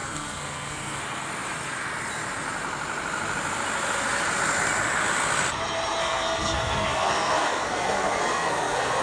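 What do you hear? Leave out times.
Jet airliners' turbofan engines at takeoff thrust.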